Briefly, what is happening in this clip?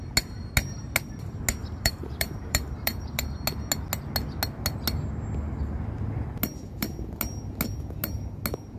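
Claw hammer driving metal tent stakes into the ground.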